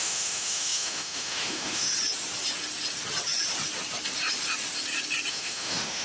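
Compressed air hissing steadily from an air compressor's blow gun, blowing dirt off a two-stroke trimmer engine.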